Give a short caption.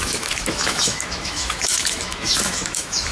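Hands stretching and pressing slime, making crackling, tearing and popping clicks.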